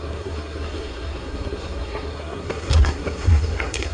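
Close-up chewing of a bite of ice cream cone, faint at first, then two louder crunches about three seconds in, half a second apart.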